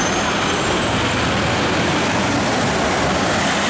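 Steady road traffic noise: a B-double truck's engine as it turns across the intersection, with cars and a pickup passing close by.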